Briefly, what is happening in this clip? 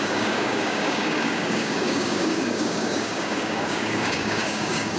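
Freight cars of a passing manifest train rolling by close up. The steady rumble and clatter of steel wheels on rail carries on throughout, with clickety-clack over the rail joints.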